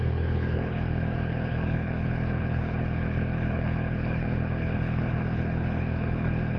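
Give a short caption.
Honda EU2000i inverter generator's single-cylinder four-stroke engine running steadily at high speed under a near-full load of about 2100 watts, with a hair dryer blowing alongside.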